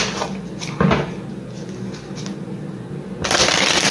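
A tarot deck being shuffled by hand, in short bursts: one at the start, another about a second in, then a longer, louder run of shuffling near the end.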